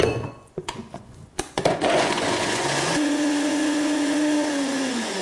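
A few knocks as the lid and jar are handled on a high-speed countertop blender. From about one and a half seconds in, the blender runs loud and steady, blending soaked cashews into a thick sauce. Near the end its motor pitch falls as it winds down.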